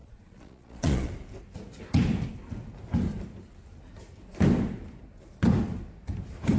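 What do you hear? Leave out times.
Aikido breakfalls.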